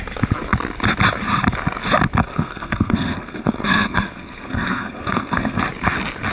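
Skis or snowboard sliding and scraping over packed snow on a descent, with a steady hiss. Frequent irregular knocks and clothing rubbing against the body-mounted camera run through it.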